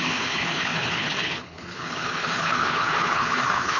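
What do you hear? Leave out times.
Bowl gouge cutting into a spinning locust blank on a wood lathe, hollowing out a mortar: a steady scraping, shaving cut that stops briefly several times as the tool is lifted.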